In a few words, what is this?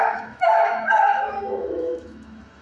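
dog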